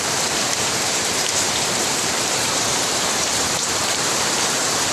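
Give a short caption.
Steady, even hiss with the character of heavy rain; no single sound stands out.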